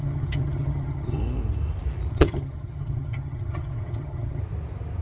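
A plastic relay and its connector being handled at a vehicle's fuse and relay box, giving a few sharp clicks, the loudest about two seconds in, over a steady low rumble.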